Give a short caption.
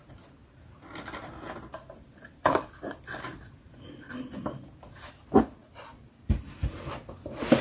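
Hard plastic toy kitchen parts being handled: scattered clicks and knocks of small doors and drawers, with rustling of clear plastic film.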